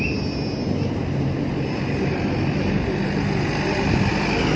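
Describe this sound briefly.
Outdoor ambient noise.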